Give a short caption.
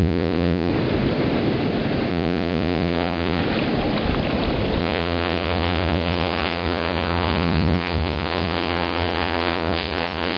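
Wind buffeting the microphone over the steady rush of breaking surf.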